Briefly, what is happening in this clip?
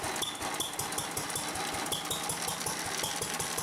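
Fairbanks-Morse ZC-52 3 hp throttle-governed single-cylinder oil field engine running steadily at its governed speed, firing on every cycle. Each stroke is a sharp beat, coming in a quick, even rhythm.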